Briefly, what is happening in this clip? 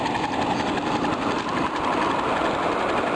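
Ridable miniature live steam locomotive running along the track.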